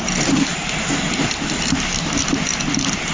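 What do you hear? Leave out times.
Daiwa Airity 1000D spinning reel being cranked to retrieve an ultralight lure: a faint, irregular metallic ticking, with a few soft knocks from handling the rod.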